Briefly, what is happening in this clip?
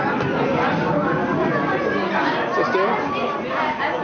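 Many voices chattering at once, overlapping, with no single voice or words standing out.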